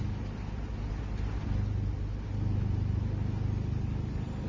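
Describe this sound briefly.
Detroit Diesel engine of a Flxible Metro transit bus, running without an exhaust tip and heard inside the passenger cabin, a steady deep rumble that swells and eases several times.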